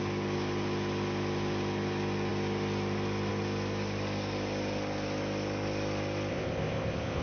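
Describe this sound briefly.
Tractor-driven thresher running steadily, its drum, fan and belt pulleys spinning with a constant machine drone.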